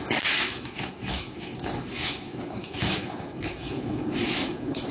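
Hands tossing raw diced chicken in seasoned flour in a plastic bowl, faint throughout, with one sharp knock about half a second in.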